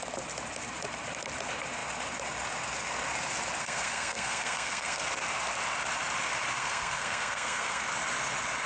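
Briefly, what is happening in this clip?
Hornby OO-gauge model locomotive and coaches running on the track.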